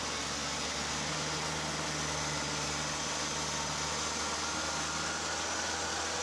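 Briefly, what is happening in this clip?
Compact sidewalk tractor's engine running close by as it clears snow with its front plow blade.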